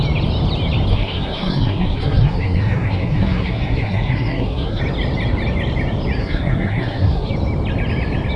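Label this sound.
birds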